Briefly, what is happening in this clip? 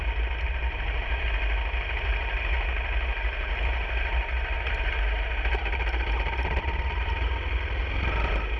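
Honda CRF250 dirt bike's single-cylinder four-stroke engine running under way, its pitch rising and falling several times as the rider opens and closes the throttle, over a steady low rumble.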